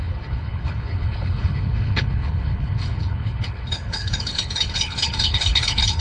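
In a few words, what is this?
spoon and mug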